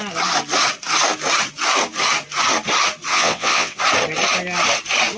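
Long manual saw worked back and forth by two people, cutting through a coconut palm trunk: steady rasping strokes, about two a second.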